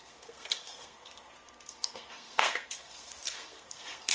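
Eating crab legs and lobster tails by hand: a few short sharp cracks and clicks of shell, the loudest about two and a half seconds in and again near the end, amid wet handling and smacking sounds.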